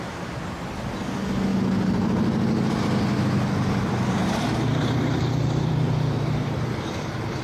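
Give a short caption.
A motor vehicle passing by.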